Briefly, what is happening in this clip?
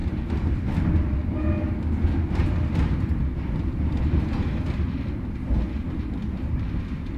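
London Underground S8 stock train heard from inside the carriage, pulling away and running into the tunnel.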